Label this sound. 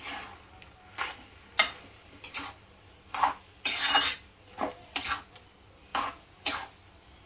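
spatula stirring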